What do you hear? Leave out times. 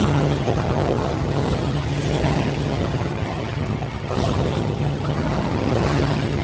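Sea waves washing against the shore and wind buffeting the microphone, a steady rushing noise with a few brief higher hisses.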